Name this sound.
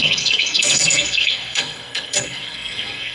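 birds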